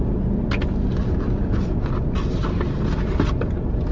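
Steady low rumble inside a car, with light paper rustling and crinkling here and there as photo prints are handled in their paper envelope.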